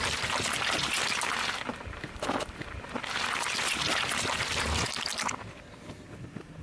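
Car tyre rolling over and squashing a block of jelly on asphalt, a wet, crackling squelch as the jelly bursts and splatters. It is heard twice, each lasting about two seconds and stopping suddenly.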